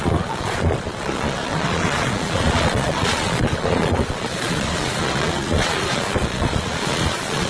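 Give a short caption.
Torrential rain and strong gusting wind of a storm squall: a dense, steady rush with irregular surges as gusts hit, and wind buffeting the microphone.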